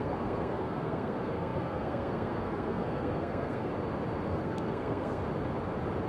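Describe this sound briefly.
Steady rumbling background noise at an elevated Shinkansen line in the city, with a faint high steady whine.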